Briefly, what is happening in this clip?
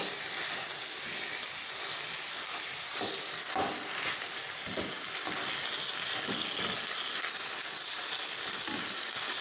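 Chicken pieces sizzling in hot oil and sauce in an enamelled pan, stirred and turned with a utensil that scrapes and clicks against the pan.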